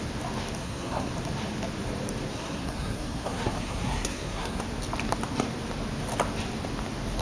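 Chinchilla gnawing and nibbling a camera strap held in its paws: irregular faint clicks from its teeth, over low rumbling handling noise from the camera.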